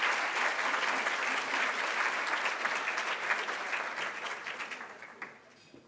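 Large audience applauding, the clapping thinning out and fading away over the last two seconds.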